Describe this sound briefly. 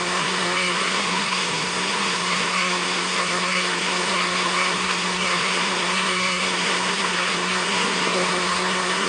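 Countertop jug blender running steadily at one speed, blending a smoothie.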